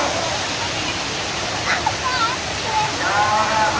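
Steady rush and splash of a large decorative fountain, its tall water jets falling back into the pool and spilling down stepped stone basins. People's voices carry over it, most clearly near the end.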